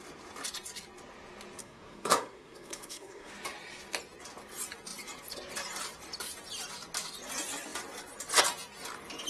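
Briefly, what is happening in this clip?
Irregular metallic clicks, taps and scrapes of a wire hook tool being worked down a porcelain toilet, fishing for a spoon lodged in the trap.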